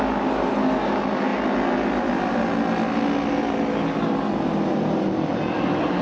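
Several auto race motorcycles' 600 cc twin-cylinder engines running at speed together, a steady, loud mix of overlapping engine notes.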